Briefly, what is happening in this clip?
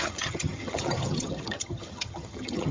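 Scattered clicks, knocks and rustling as a freshly landed fish is lifted out of a bag and handled aboard a small boat.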